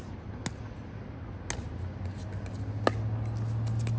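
Pickleball rally: sharp hollow pops of a paddle striking the plastic ball, three times about a second apart, over a steady low hum that grows louder toward the end.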